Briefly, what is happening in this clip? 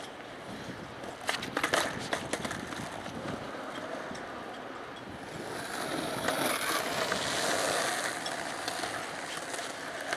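Skateboard wheels rolling on concrete.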